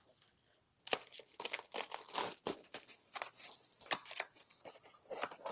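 Plastic shrink wrap on a hockey-card hobby box being torn open and peeled off, crinkling and crackling irregularly from about a second in.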